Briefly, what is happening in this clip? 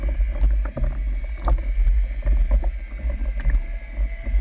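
Sea water sloshing and splashing at the surface, heard through a waterproof camera housing at the waterline: a dull low rumble with many small splashes and knocks.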